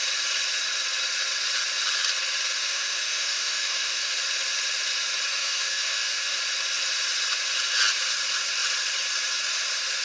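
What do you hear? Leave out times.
Wood lathe spinning a wooden spindle while a hand-held turning chisel cuts it: a steady hiss of the cut over the lathe's motor whine.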